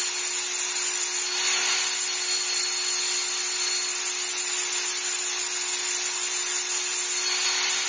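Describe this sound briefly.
Work Sharp Knife and Tool Sharpener's small belt-sander motor running steadily at its highest speed. A knife blade is drawn slowly along the fine abrasive belt.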